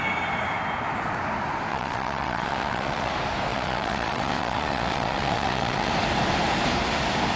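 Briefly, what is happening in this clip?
A subway train, an R62A set on the elevated IRT Pelham line, running past.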